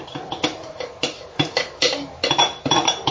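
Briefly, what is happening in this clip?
A wire whisk clicking and tapping irregularly against a glass blender jar while it stirs thin flour-and-water batter.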